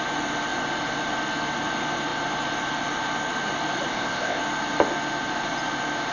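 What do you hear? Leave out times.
Steady mechanical hum and hiss of food-filling machinery.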